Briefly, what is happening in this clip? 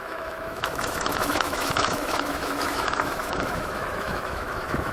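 Kaabo Wolf Warrior 11 dual-motor electric scooter ridden over city streets: steady tyre and road noise with scattered knocks and rattles, and short humming tones that come and go.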